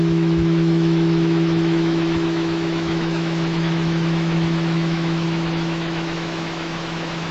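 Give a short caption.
A large carillon bell's tone dying away slowly after being struck.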